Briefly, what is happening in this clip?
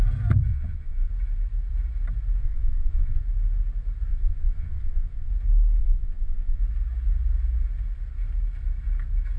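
Jeep Wrangler JK crawling along a rough dirt trail, heard through a hood-mounted camera housing: a steady low rumble of engine, drivetrain and wind buffeting, with a few sharp knocks as the vehicle jolts over the bumps.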